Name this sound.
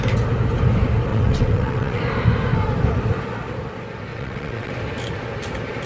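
engine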